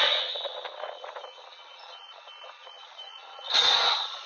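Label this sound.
drilling rig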